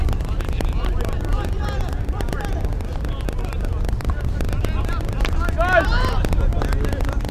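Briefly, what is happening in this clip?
Field hockey players shouting and calling to one another during play, over a steady low rumble, with a few sharp knocks.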